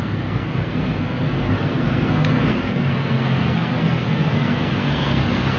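A steady low engine drone, like a motor running nearby, with two faint light clicks, one at the start and one nearly two and a half seconds in.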